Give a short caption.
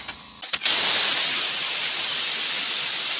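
Small compressed-air and gaseous-propane rocket engine with an aerospike nozzle firing, running fuel-rich: a steady rushing hiss of exhaust.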